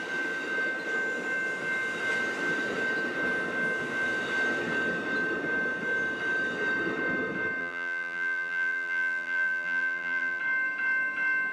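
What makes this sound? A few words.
passenger train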